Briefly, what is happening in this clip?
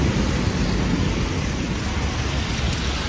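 City street traffic: a steady noise of passing vehicles.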